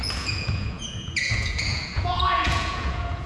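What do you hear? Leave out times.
A doubles badminton rally in a large hall: repeated sharp hits of rackets on the shuttlecock, with players' feet thudding and shoes squeaking on the wooden court floor.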